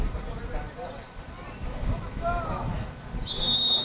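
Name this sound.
whistle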